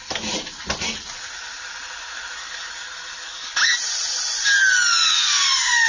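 Flywheel friction motor of a Tonka Clutch Popper toy pickup spun up hard about three and a half seconds in after a few clicks, then winding down with a high whine that falls steadily in pitch. The whine is its 'turbo' sound, made by a little plastic piece vibrating against the motor's dust cover.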